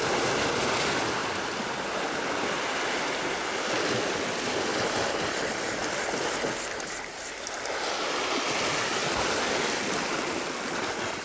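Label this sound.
ocean waves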